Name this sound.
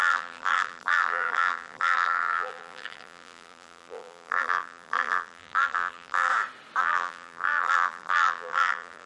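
bird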